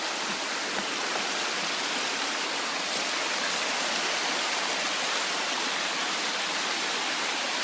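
Shallow rocky stream rushing steadily over stones and small cascades. A single sharp click sounds near the end.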